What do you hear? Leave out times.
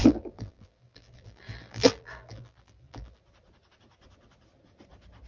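A hand rubbing and brushing across sketchbook paper, cleaning up the pencil sketch: a few short, sharp paper rustles and scrapes.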